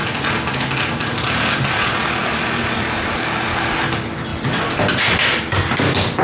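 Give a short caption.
Fine-toothed laser-cut acrylic gears of a mechanical planetarium turning.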